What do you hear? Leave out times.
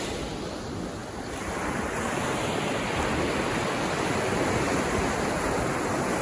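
Small waves breaking and washing up a sandy beach: a steady wash of surf that swells and ebbs.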